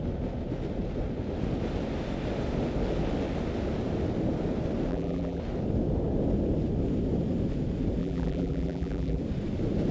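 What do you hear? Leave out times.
Wind buffeting the microphone of a camera mounted on a moving vehicle, a steady loud rush with a faint engine hum beneath it.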